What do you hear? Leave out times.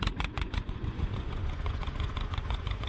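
Vintage John Deere two-cylinder tractor engine running with an even, rapid popping exhaust beat while pulling a two-furrow plough.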